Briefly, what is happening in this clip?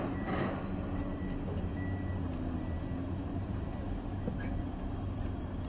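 Crawler crane's diesel engine running steadily with a low drone.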